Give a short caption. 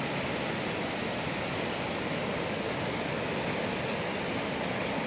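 River in high flow rushing over rocky rapids: a steady rush of whitewater that does not let up.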